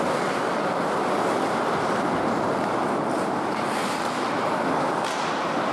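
Steady noise of an ice-hockey game in progress in an indoor rink: skates on the ice and arena hum, with a couple of sharp clacks about four and a half and five and a half seconds in.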